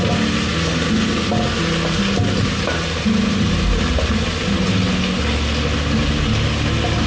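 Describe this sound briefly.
Raw chicken pieces with chopped tomato, onion and red pepper sizzling as they drop into hot oil in a pressure cooker, with a few light knocks along the way.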